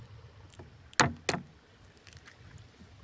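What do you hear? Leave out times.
Cooking utensils and dishes being handled: a run of irregular sharp clinks and knocks.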